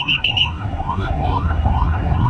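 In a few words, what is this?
ambulance siren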